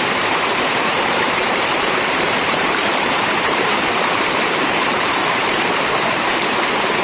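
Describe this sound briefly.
Shallow creek water running and splashing over stones, a steady rushing.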